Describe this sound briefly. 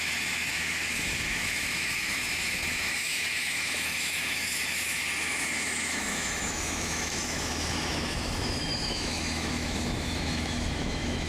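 Dash 8 Q400 turboprop engines winding down at shutdown: a high turbine whine fades as several tones slide slowly downward in pitch.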